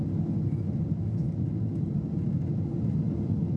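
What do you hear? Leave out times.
Steady low cabin roar inside a Boeing 747-8 descending on approach: engine and airflow noise heard through the fuselage, even and unbroken.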